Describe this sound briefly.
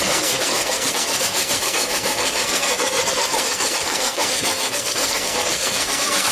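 Wet 3M drywall sanding block rubbed rapidly back and forth along the cut edge of a glass pane: a continuous scraping made of many quick short strokes, rounding over the sharp edge.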